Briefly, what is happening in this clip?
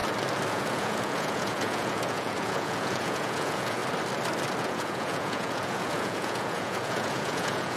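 Steady rain falling on a tin roof, an even hiss of drops.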